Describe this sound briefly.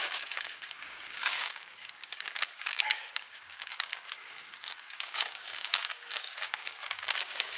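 Irregular crinkling and crackling.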